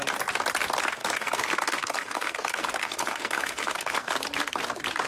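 Crowd applauding, many hands clapping together, thinning out near the end.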